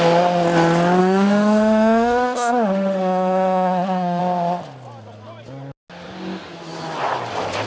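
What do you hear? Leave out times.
Rally car engine revving hard on a gravel stage. It climbs in pitch.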